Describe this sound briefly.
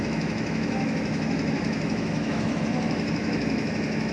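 Heavy diesel engine running steadily at an even low pitch, from a Sumitomo asphalt paver being moved onto a low-loader truck's ramp.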